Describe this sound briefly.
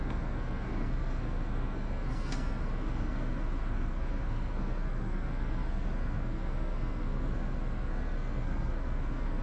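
City bus running along the road, a steady engine and road rumble heard from inside the bus.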